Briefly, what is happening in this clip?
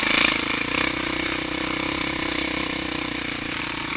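Sport ATV engine running under way, its pitch rising and falling as the rider shifts and accelerates, heard from a camera on the quad's handlebars.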